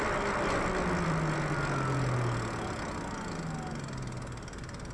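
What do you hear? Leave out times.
Electric bike riding at speed: a steady hum-whine from the drive and tyres over wind rush.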